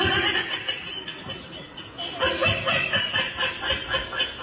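Audience laughing, starting suddenly and breaking into quick repeated bursts of laughter about halfway through.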